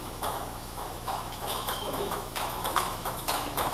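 Table tennis balls clicking off bats and tables in rallies, a quick, irregular series of sharp clicks, with a short high squeak about halfway through.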